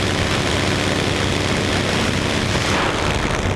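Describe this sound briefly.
Cabin noise of a UTVA-66 light plane: its six-cylinder piston engine running steadily in the climb.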